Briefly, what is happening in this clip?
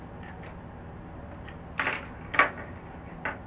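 Objects knocked down onto a tabletop.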